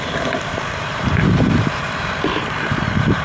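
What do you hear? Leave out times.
Handling noise on a camera mounted to an RC model glider as the model is moved over grass: a few sharp knocks and clicks.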